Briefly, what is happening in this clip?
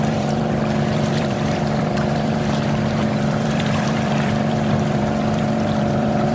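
Motorboat engine running at a steady pitch, with water noise under it.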